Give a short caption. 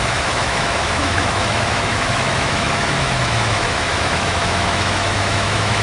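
Steady outdoor rushing noise with a low hum that wavers slightly in pitch, and no distinct events.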